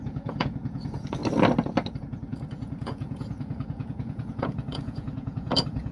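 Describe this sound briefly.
Engine of a wooden river fishing boat running steadily with a quick, even putt. A few separate knocks and clatters sound over it.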